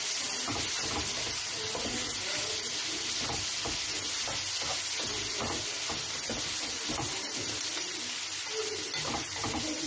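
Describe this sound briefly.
Noodles and vegetables sizzling steadily in a hot wok while a spatula stirs and tosses them, with frequent scrapes and taps of the spatula against the pan.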